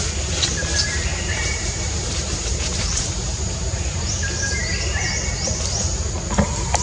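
Tropical forest ambience: a bird calls twice in short stepped whistled phrases, about four seconds apart, over a steady high insect drone and a low rumble. A couple of faint clicks come near the end.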